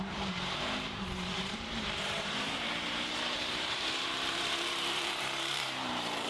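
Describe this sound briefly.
Drift car engine revving hard, its pitch rising and falling again and again as the throttle is worked, over the screech of tyres sliding.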